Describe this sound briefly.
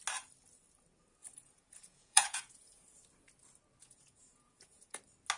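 A metal spoon clinking against a frying pan while fried onion, carrot and bell pepper are spooned into a paper cup: four sharp clinks.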